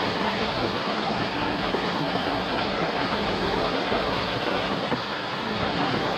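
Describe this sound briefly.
Waterfall water rushing down the rock face and splashing directly onto the camera, a steady, dense rush of noise close up.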